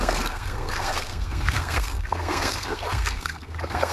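Wind buffeting a phone's microphone: a loud, uneven low rumble over a steady rushing hiss.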